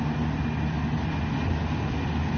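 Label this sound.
combine harvester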